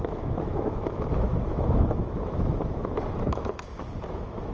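Hockey skates scraping and carving on rink ice, under a heavy wind rumble on a helmet-mounted camera. A few sharp clicks of the stick on the puck come about three and a half seconds in.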